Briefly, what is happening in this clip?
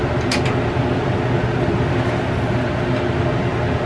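Several sharp metal clicks and clatters as a countertop air fryer oven's glass door is opened and a baking pan is slid onto its wire rack, over a steady low hum. A few light clicks from a plastic water bottle being handled come earlier.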